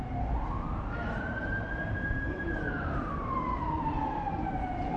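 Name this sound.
siren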